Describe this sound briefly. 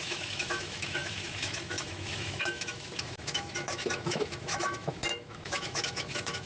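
Pieces of marinated meat sizzling in hot oil in a metal wok, stirred with a wooden spatula that knocks and scrapes against the pan in frequent clicks.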